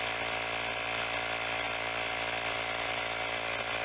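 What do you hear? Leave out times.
Grepro portable cordless tire inflator's small piston compressor running steadily under load, pumping a tire up from about 36 toward 40 psi.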